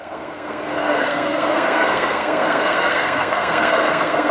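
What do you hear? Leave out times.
Kintetsu electric train passing over a level crossing.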